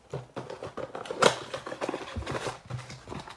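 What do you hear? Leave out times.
A cardboard Gypsy Queen baseball card box being pulled open by hand: cardboard flaps rustling and tearing.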